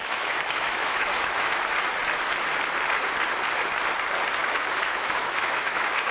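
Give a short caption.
A theatre audience applauding.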